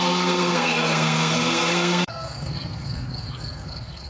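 A small engine running with a steady drone, its pitch shifting slightly, that cuts off abruptly about two seconds in. Then only faint outdoor air remains, with a light high chirping repeating about twice a second.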